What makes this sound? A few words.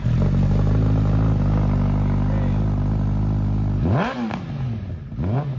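motorcycle engine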